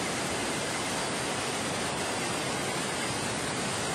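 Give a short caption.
Waterfall cascading over rock ledges and boulders into a pool: a steady, unbroken rush of falling white water.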